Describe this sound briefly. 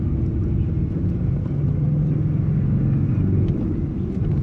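A motor vehicle's engine running on the move, a steady low hum that shifts a little in pitch with the throttle, over road and wind noise.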